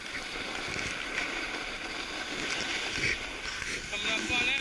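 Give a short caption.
Skiing or snowboarding down groomed packed snow: a steady hiss of edges sliding and carving over the corduroy, with wind on the camera microphone. Several sharp scrapes or knocks break through.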